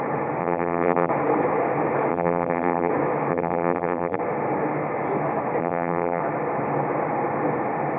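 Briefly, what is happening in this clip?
Interior noise of an electric limited express train running at speed: a steady rumble of wheels on the rails.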